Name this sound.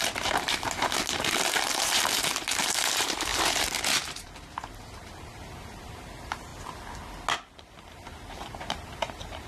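shrink wrap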